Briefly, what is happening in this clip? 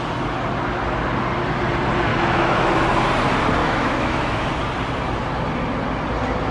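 Street traffic: several vehicles passing one after another, each rising and fading, over a steady low hum.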